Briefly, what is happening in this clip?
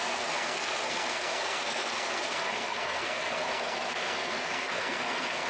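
A rocky mountain stream running steadily over stones.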